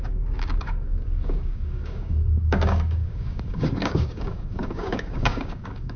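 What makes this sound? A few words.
plastic panel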